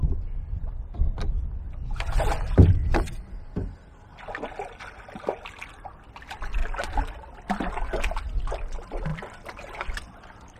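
A small hooked mullet splashing and thrashing at the surface while a landing net is pushed through the water under it, in irregular splashes and sloshes.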